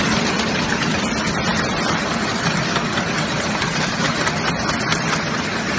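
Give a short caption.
High-speed bottle cartoning machine running: a steady, dense mechanical clatter and whir from its conveyor and carton-packing mechanism.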